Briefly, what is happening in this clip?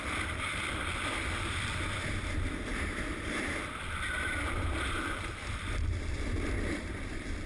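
Edges sliding and scraping over packed, groomed snow during a downhill run.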